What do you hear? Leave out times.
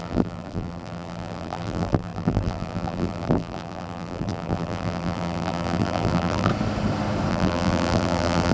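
Caterpillar D5M XL crawler dozer working.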